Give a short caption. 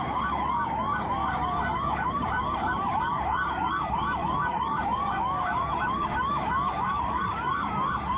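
Emergency vehicle sirens sounding together.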